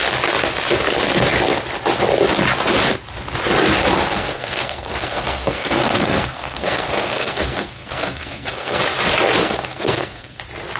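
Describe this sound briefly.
Plastic cling wrap (saran wrap) being pulled and crumpled off a packed planter: continuous crinkling and crackling.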